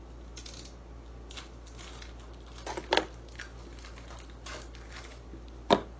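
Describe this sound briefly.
Packaging and parts being handled on a table: scattered rustles and short clicks.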